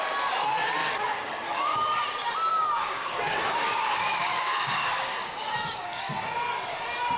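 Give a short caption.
Live basketball game sound on a hardwood gym court: the ball bouncing, sneakers squeaking in short repeated chirps, and voices calling out from players and spectators.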